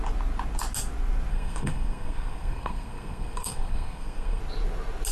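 A few faint, scattered computer mouse clicks, one of them a quick double click about a second in.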